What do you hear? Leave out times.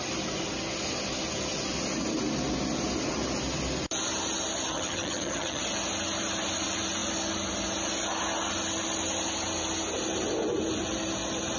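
Kärcher sprayer's motor running steadily with the hiss of its spray gun as degreaser is sprayed onto car carpet.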